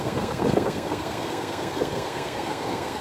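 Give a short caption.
Strong wind buffeting the microphone in a steady rushing noise, mixed with the continuous sound of big waves breaking on the beach.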